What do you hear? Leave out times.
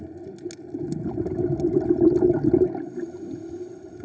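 Scuba diver breathing through a regulator underwater.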